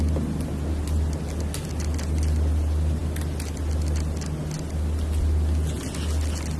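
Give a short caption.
Eurasian three-toed woodpecker pecking and prying at birch bark: irregular light taps and clicks, over a steady low hum.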